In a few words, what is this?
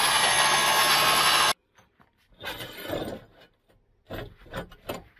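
grinder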